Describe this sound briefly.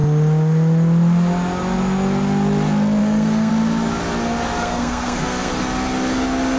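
Turbocharged Honda Civic VTi four-cylinder engine revving slowly and steadily upward under load.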